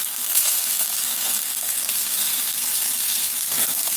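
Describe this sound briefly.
Sliced potatoes sizzling in oil in a nonstick frying pan as they are stirred and turned with wooden chopsticks: a steady frying hiss with frequent small crackles and the light clatter of the chopsticks against the pan.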